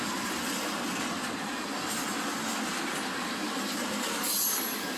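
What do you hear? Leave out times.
Freight train's tank cars rolling past close by: a steady rumble of steel wheels on rail.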